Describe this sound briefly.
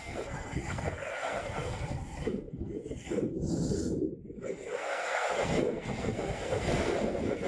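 Wind rushing over the microphone of a rider on a moving motorcycle.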